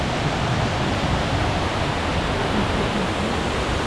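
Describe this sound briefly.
Falling and rushing water from waterfalls and fast mountain streams, a steady noise of water heard across a string of clips.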